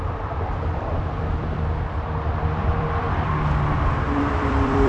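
Motor vehicle traffic on a road bridge: a continuous low rumble with a steady engine hum that grows louder near the end.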